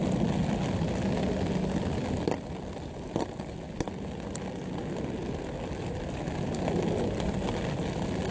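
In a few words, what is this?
ambient rumble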